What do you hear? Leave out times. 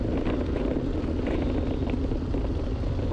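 Steady wind rushing over a GoPro action camera's microphone while riding a road bike at speed, a constant low rumble with a few faint knocks from the road.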